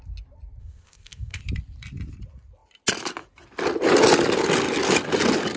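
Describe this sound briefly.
Small metal toy cars clattering and scraping against one another in a plastic basin: a few scattered clicks.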